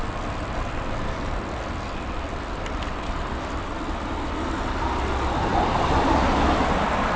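Wind rumbling on a bicycle-mounted action camera's microphone while riding, over road traffic noise that grows louder over the last few seconds.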